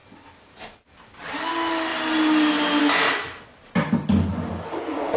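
A power drill running for about a second and a half, driving a screw that fastens a metal ball-bearing drawer slide to the side of the cabinet. A few knocks and metallic clatters follow as the slide is handled.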